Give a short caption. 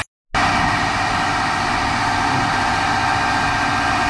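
Steady mechanical hum.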